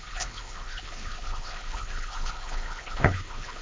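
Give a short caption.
Water trickling and splashing in a stone garden grotto's water feature, a steady light patter.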